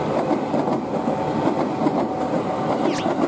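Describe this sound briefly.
A train passing over a level crossing, its wheels clacking on the rails.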